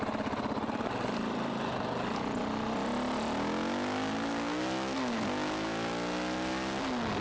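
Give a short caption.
KTM 450 EXC-R dirt bike's single-cylinder four-stroke engine running under way.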